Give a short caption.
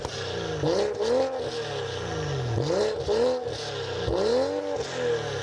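BMW X3 M40i's B58 3.0-litre turbocharged straight-six, fitted with a 200-cell downpipe and OPF delete, being revved repeatedly while standing still, heard at the exhaust tips.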